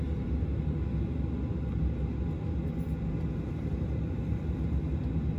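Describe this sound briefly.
Cabin noise inside a Boeing 737-700 taxiing after landing.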